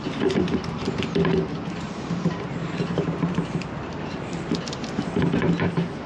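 A small pad being rubbed and scraped by hand around the inside of a mould, with light knocks. The sounds come in short bursts at the start, at about a half and one and a half seconds in, and again near the end.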